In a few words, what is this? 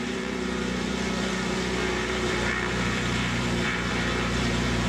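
airplane engine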